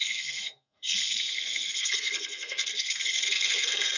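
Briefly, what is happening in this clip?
Bowl gouge cutting the rim of a wooden bowl spinning on a lathe: a steady, high shaving sound in a run of separate passes.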